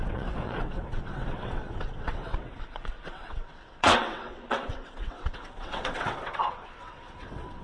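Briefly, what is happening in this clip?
Rustling and handling noise from a body-worn camera while a fan scrambles through metal stadium seats after a batting-practice ball.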